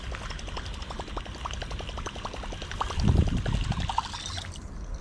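Water splashing and trickling close to the microphone, with many small drips and ticks and one louder surge about three seconds in.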